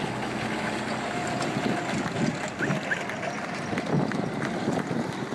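Steady rushing outdoor noise, with a few short knocks and faint chirps in the middle of it.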